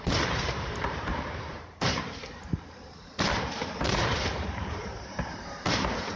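Aerial fireworks shells bursting, about seven sharp booms at uneven intervals, each trailing off before the next.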